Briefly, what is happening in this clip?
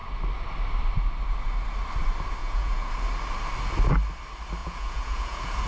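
River water rushing over small cascades, a steady rush with wind buffeting the microphone.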